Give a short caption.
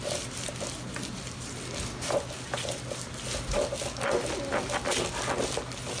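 Gloved hands smearing mustard over a raw rack of pork ribs: soft, irregular wet slaps and glove rustles, over a faint steady hum.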